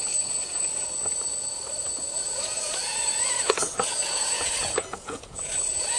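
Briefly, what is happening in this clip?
Electric motor and gear drivetrain of a radio-controlled crawler truck whining as it crawls through mud and water, cutting out briefly several times and rising and falling in pitch as the throttle changes.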